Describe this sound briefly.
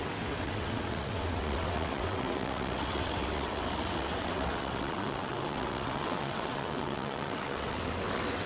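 Road traffic: a steady rumble of passing cars and engines that swells and eases.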